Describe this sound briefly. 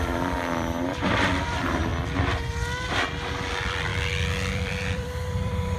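SAB Goblin 700 KSE electric RC helicopter with a Scorpion brushless motor flying aerobatics.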